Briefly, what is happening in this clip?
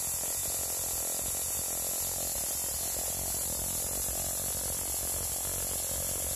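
Spark-gap Tesla coil running steadily: a loud, continuous buzz from the firing spark gap with the crackle of small purple streamers off the toroid.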